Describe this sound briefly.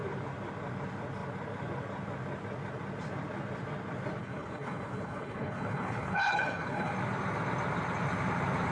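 KiHa 40 diesel railcar running.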